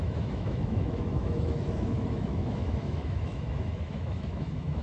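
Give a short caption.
A South Western Railway electric multiple unit passing close by, its wheels rumbling and clacking over the rail joints.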